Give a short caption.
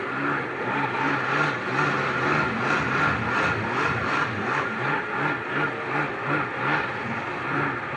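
1998 Kawasaki SXi Pro stand-up jet ski's two-stroke engine running under way, with water rushing along the hull.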